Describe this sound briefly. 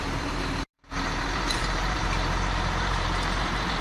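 Heavy diesel trucks idling.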